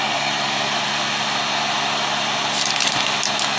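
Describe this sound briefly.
Hot-air soldering station's fan blowing steadily, a hiss with a faint low hum.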